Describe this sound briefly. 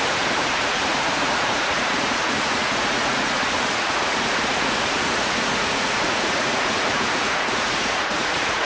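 Firecrackers going off on the ground in a dense, continuous crackle of rapid bangs.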